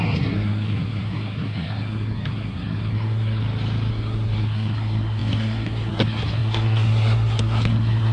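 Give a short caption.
An idling engine gives a low, even hum that holds steady throughout.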